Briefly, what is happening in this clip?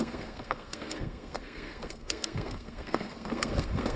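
Mountain bike climbing a steep, root-covered dirt trail: irregular sharp clicks and knocks from the bike rattling over the ground, over a steady low rumble.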